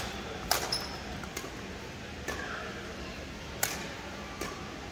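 Badminton rackets striking a shuttlecock during a doubles rally: a few sharp, crisp hits that echo in a large sports hall, the loudest near the start, about a second in and near the end, with faint voices in the background.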